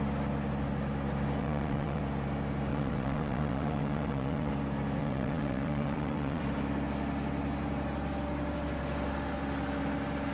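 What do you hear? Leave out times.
Diesel engine of a Tamrock Ranger 500 hydraulic crawler rock drill running steadily.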